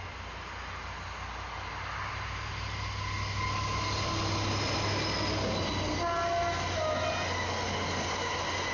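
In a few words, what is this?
train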